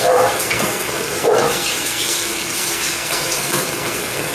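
Water running from a kitchen tap, a steady rush, with two brief louder sounds in the first two seconds.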